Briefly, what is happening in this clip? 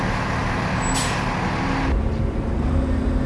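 Heavy armored police truck's engine running as it drives past.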